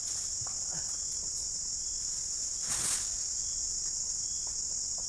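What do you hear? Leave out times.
Steady high-pitched chorus of insects chirring in an oil palm plantation.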